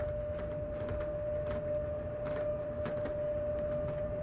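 Airport people-mover train running along its elevated guideway: a steady whine from its drive over a low rumble, with irregular clicks and rattles.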